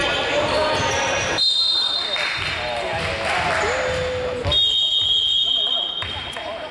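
Indoor basketball game: a ball bouncing on the court and players calling out in a reverberant gym. Two shrill, steady signal tones sound, a short one about one and a half seconds in and a longer one about four and a half seconds in, as the quarter's clock runs out.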